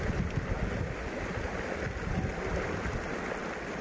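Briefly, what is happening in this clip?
Shallow, stony mountain river rushing and gurgling steadily over rocks.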